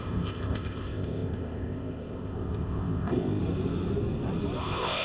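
Motorcycle engines running in street traffic, one revving up with a rising pitch near the end. A single sharp click sounds a little past the middle.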